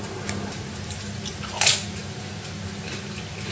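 A single sharp crunch about one and a half seconds in as a thin, crispy pizza crust is bitten, with a few faint ticks of handling and chewing around it over a low steady room hum.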